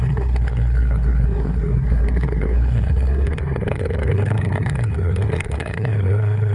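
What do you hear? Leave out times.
Yamaha VMAX 1700's V4 engine heard from on board, pulling through a run of bends.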